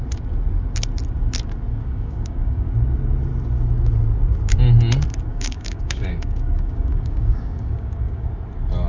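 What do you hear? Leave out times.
Steady low rumble of a car driving, heard from inside the cabin, with scattered sharp clicks.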